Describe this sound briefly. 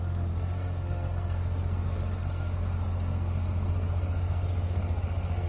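Scania G440 hooklift truck's 13-litre straight-six diesel idling steadily.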